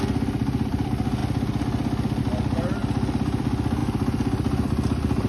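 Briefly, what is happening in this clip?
2013 Suzuki RM-Z450's single-cylinder four-stroke engine idling steadily on the stand after a bottom-end rebuild, new transmission and valve adjustment: a nice idle.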